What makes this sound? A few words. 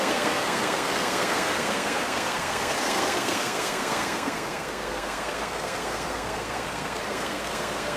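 wind and sea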